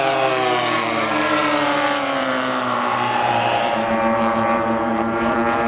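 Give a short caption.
Engines of large-scale radio-controlled model warplanes.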